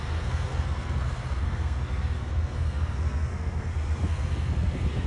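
Heavy diesel engine of a motor grader running steadily under load, a deep continuous rumble, with wind buffeting the microphone.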